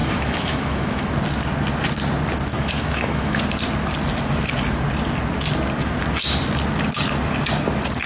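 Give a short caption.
Close-miked eating: a person chewing and biting food, with irregular wet smacks and small crisp clicks and crunches, over a steady low hum.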